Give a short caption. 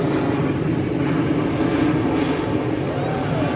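Jet noise of an HAL Tejas fighter's turbofan engine as it flies past, loud.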